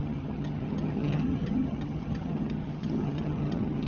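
Car engine running, heard from inside the cabin, with scattered light ticks throughout.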